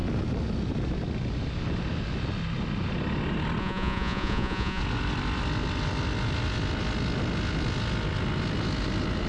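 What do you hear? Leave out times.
Motorcycle on the move at cruising speed: steady wind buffeting on the microphone over the engine's even drone.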